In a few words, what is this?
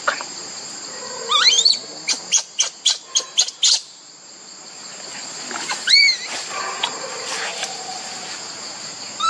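monkey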